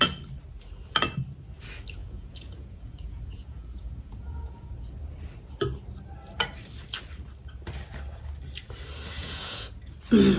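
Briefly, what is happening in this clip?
Close-miked chewing and wet mouth clicks of someone eating rice with a raw red chili, with a metal spoon now and then clinking and scraping in a ceramic bowl, over a low steady hum.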